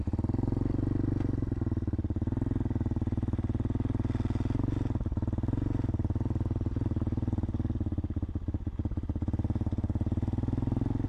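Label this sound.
motorcycle engine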